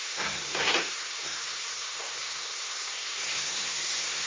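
Ground turkey frying in sesame oil in a hot wok: a steady sizzling hiss that gets a little louder about three and a half seconds in. There is a brief handling noise about half a second in.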